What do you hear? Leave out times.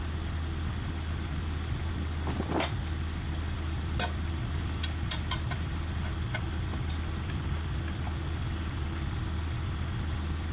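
Vehicle engine idling steadily.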